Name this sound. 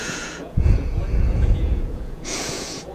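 breathing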